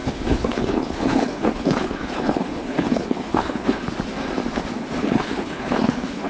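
Wind rushing over the microphone while riding, with steady rolling road noise and frequent small rattles and knocks.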